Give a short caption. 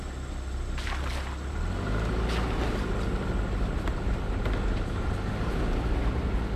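Vehicle engine running steadily with rumbling road noise on a rough off-road track.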